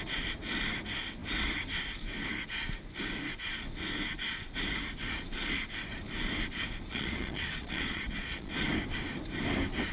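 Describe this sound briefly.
A mountain bike rider breathing hard and raggedly while racing downhill, over continuous tyre noise on a dirt trail and frequent small knocks and rattles from the bike over rough ground.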